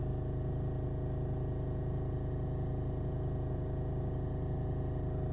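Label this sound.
air compressor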